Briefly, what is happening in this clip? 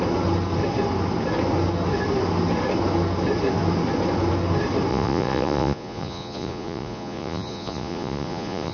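Metal shaper cutting steel.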